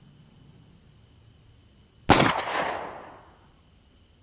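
A single revolver shot fired into the air as a warning, about two seconds in, its echo dying away over a second or so. Crickets chirp steadily throughout.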